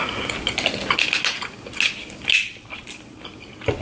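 Plastic water bottle being handled after a drink: crinkling and a run of sharp plastic clicks from the bottle and its cap, then a single knock near the end as it is set down on the table.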